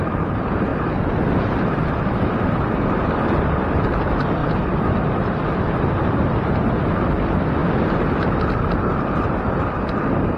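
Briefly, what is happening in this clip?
Wind rushing over the microphone of a camera on a moving bicycle, mixed with road noise.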